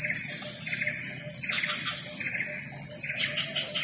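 A chorus of forest animals: a steady high-pitched whine with a pulsing call repeated about five times in four seconds.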